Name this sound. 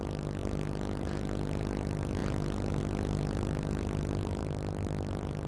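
boat engine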